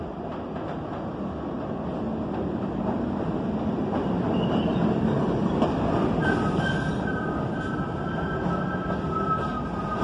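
New York City Subway train pulling into an elevated station, its rumble growing louder as the cars run past close by. About six seconds in, a steady high-pitched squeal sets in as the train slows.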